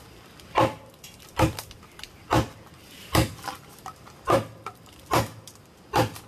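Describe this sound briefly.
Steady chopping.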